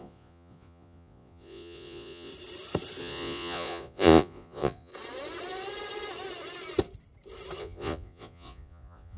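Cordless drill driving screws through the back of a metal electrical disconnect box into a house wall: a first run of the motor rising in pitch, a few sharp clicks, a second run of the motor, then short bursts near the end.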